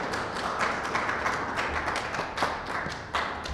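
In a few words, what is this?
audience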